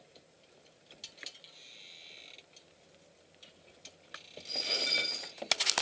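Deck and rigging noises aboard a J/30 sailboat under spinnaker: a short soft hiss, then a louder rushing sound about four seconds in, followed by a quick run of sharp clicks.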